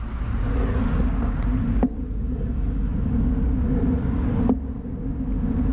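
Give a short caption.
Steady rumble of a bicycle rolling on asphalt, heard through a bike-mounted camera.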